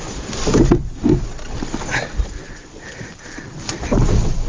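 Portaging under an overturned canoe: a man's grunts and hard breathing with the strain, mixed with irregular knocks, scrapes and rustling as the hull bumps and brushes through the undergrowth. The bumps are busiest about a second in and again near the end.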